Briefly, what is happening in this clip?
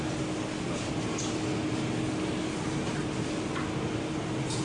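Steady mechanical hum with a constant low tone, with a few faint light clicks.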